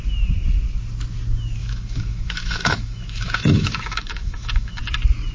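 Clicks and light metallic rattling as a bass is hooked onto a fish gripper and scale, with one heavier thump about three and a half seconds in.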